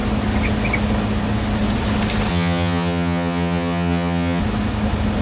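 A steady low hum with a constant droning tone runs throughout. A few faint, short bird chirps come about half a second in.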